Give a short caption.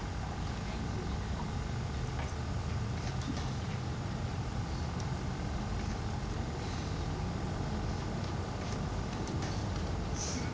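A steady low mechanical rumble, like a running engine, with a faint steady hum and a few faint clicks over it.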